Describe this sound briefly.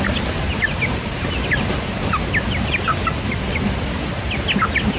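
Young chickens peeping faintly: many short, high chirps scattered over a low steady hiss.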